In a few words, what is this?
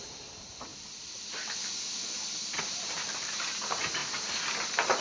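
steam locomotive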